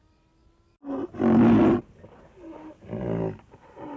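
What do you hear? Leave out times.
A rhinoceros calling.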